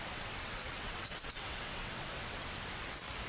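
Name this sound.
bird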